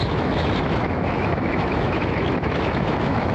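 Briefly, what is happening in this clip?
Car driving along a paved road: steady road and wind noise, with a higher hiss that swells and fades now and then.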